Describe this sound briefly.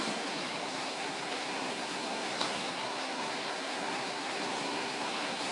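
A river swollen after rain, rushing over rocks in white-water rapids.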